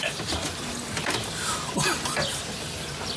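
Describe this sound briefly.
A cat's claws scrabbling and knocking on the plastic casing of a wall-mounted air conditioner as it hauls itself up onto the top.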